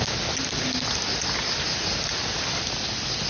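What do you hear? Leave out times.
Wood campfire crackling in a fire pit, with sharp pops.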